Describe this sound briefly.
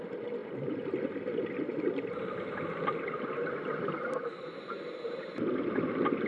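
Scuba diver breathing through a regulator underwater.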